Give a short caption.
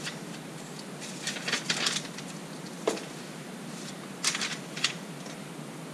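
Small metal parts and a screw being handled and fitted by hand on a stern drive: irregular clusters of light clicks and taps.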